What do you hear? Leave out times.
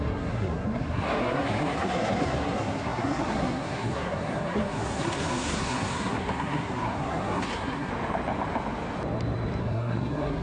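Steady city street traffic: electric trolleybuses, cars and a streetcar moving past.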